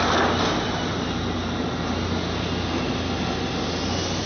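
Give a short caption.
Tracked demolition excavator's diesel engine running steadily under working load as the arm and grab are swung down towards the rubble.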